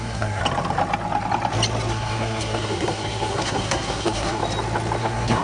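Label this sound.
heavy machinery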